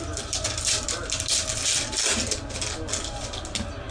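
Foil wrapper of a trading-card pack being torn open and crinkled by hand: a run of sharp crackles over the first two seconds or so, loudest a little past two seconds in, then quieter.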